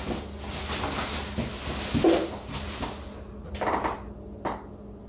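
Rustling and handling of kitchen items at the counter, with one sharp knock a little over two seconds in and a couple of softer knocks near the end.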